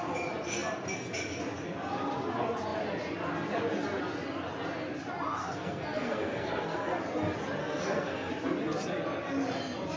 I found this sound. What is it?
Soundscapes > Indoors
Bar crowd ambience
the sound of a busy pub or crowd of people, merging of multiple recordings of the interiors of various pubs as to achieve an effect where there is no discernible sound of a conversation.
public-chatter, bar, crowd, people, pub, public